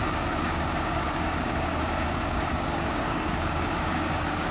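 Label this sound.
dump truck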